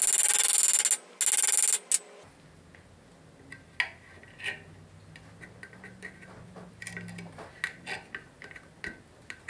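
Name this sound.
power tool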